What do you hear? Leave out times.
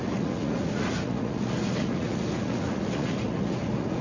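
Steady hum and rush of a top-loading washing machine heard from inside its drum, with a few sharp clicks and knocks.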